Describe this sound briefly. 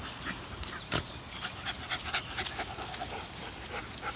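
A small shaggy dog panting, faint, with scattered small clicks through it.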